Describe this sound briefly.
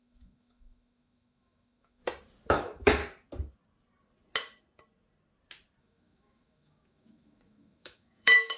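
A utensil knocking and scraping against a glass bowl as thick mousseline cream is scooped out and dropped onto puff pastry: scattered short clinks and knocks with pauses between.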